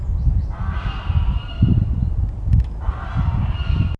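A goose honking twice, each call lasting about a second, over a low rumble.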